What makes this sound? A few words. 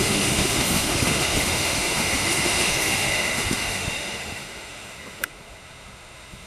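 train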